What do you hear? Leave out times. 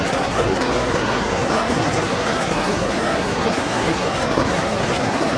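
Floodwater of the 2011 Tōhoku tsunami rushing steadily, thick with wreckage of buildings.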